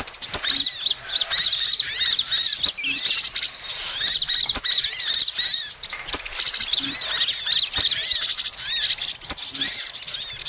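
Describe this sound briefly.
Bird-lure recording of sunbird calls, kolibri ninja and crimson sunbird (sepah raja): dense, rapid, high-pitched chirping and twittering.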